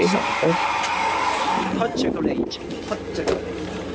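A young man speaking briefly in Japanese, then a steady hum of outdoor background noise that drops away about halfway through.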